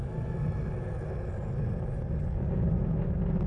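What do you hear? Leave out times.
Falcon 9 rocket's nine Merlin first-stage engines heard from miles away.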